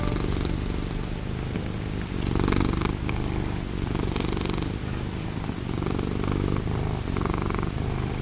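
Bengal cat purring steadily, the purr swelling and easing with each breath about every second and a half.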